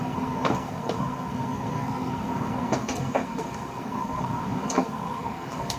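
Small, irregular clicks and ticks of a screwdriver working the screws out of a Yamaha THR10X amplifier's case, some in quick pairs, over a steady faint hum.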